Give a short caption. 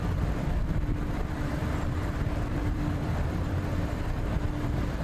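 Steady traffic noise from a busy freeway, with a faint steady hum that drops in and out.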